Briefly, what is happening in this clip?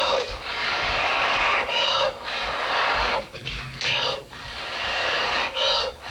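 A person blowing hard through pursed lips onto wet acrylic pouring paint, pushing it outward into a bloom. About six long rushing breaths follow one another, each ended by a quick gasping inhale.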